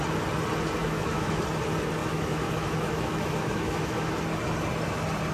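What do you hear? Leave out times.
Rice combine harvester's engine running steadily at a constant speed, with no revving.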